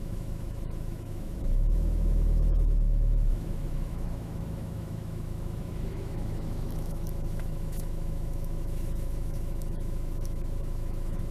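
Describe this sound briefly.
Opel Vivaro's 1.9 CDTi turbodiesel engine running under way, with road rumble, heard from inside the cab.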